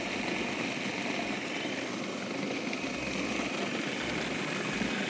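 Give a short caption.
Electric kitchen grinder running steadily, its motor whining as it grinds a thick red pesto of chillies, red pepper, sun-dried tomatoes and almonds.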